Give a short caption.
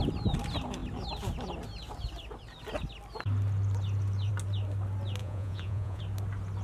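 Chickens clucking, with many short, high chirps repeating through most of the stretch.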